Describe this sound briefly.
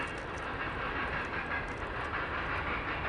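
Empty coal hopper cars rolling past close by: a steady rumble and hiss of steel wheels on rail, with irregular sharp metallic clicks and squeaks from the wheels and couplers.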